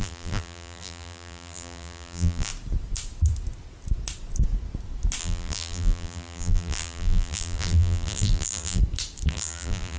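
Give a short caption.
Close-miked ASMR mouth sounds and tapping.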